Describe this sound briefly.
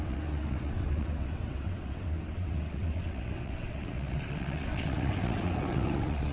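Street traffic: a steady engine hum under road noise.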